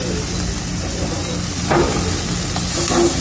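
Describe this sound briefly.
Burger patties and chicken wings sizzling over the flames of a gas grill, with a steady hiss. About five short scrapes and clicks come from a metal spatula and tongs on the grate as the meat is turned.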